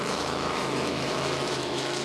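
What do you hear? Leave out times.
Cigarette Top Gun 38 offshore powerboat's engines running at high speed as it passes, a steady multi-toned engine note with a rush of water and spray.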